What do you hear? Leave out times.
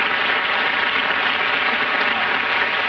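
Large audience applauding steadily.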